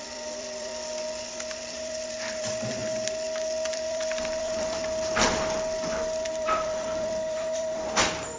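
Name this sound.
pottery wheel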